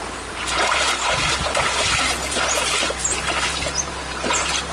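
Hands splashing and swishing in shallow river water: a run of small irregular splashes and trickles.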